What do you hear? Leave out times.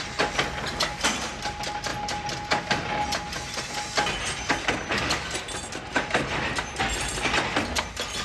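Flywheel-driven mechanical power press running and stamping steel lock plates: a dense, uneven clatter of knocks over a steady machine rumble.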